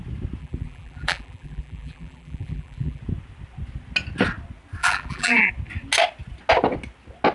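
Sharp metal clicks and knocks from transmission parts and tools being handled on the bench: one near a second in, then a loose cluster of them through the second half. A low, uneven rumble of handling noise lies underneath.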